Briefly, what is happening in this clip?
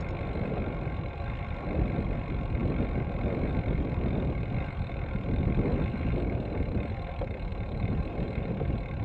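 Wind buffeting the microphone of a handlebar-mounted camera on a moving trail-a-bike: a loud, steady low rumble that swells and fades unevenly.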